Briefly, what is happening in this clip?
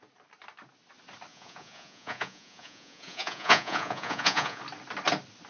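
Plastic clicks and knocks of a computer keyboard and its plastic top case being handled and fitted.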